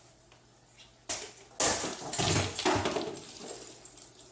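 Metal frame of a folding rollaway bed clattering and crashing as the bed folds up on itself. A burst of bangs and rattles starts about a second in and dies away within about two seconds.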